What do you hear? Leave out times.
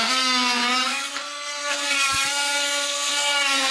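Cordless DeWalt oscillating multi-tool with a plunge-cut blade scoring shallow cuts along the seams of white fir tongue-and-groove boards, not cutting all the way through. It gives a steady motor whine that wavers in pitch as the blade bites.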